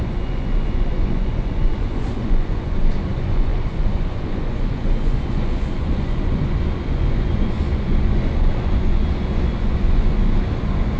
Hsinchu City, Taiwan - Local Train
from Zhubei Station to Hsinchu Station, on the train, Sony Pcm d50, Binaural recordings
Dong District, Hsinchu City, Taiwan, 24 September 2013